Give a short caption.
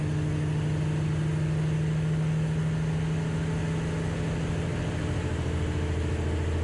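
Freightliner Classic XL semi truck with straight pipes running, its exhaust a loud, steady drone.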